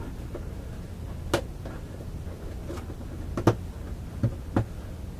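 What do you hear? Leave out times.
Staples being pried out of the antenna's cover with a small blade: a scatter of sharp clicks and snaps.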